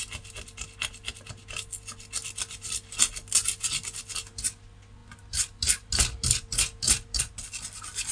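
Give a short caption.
Stiff-bristled brush scrubbing the solder side of a printed circuit board, cleaning it after desoldering.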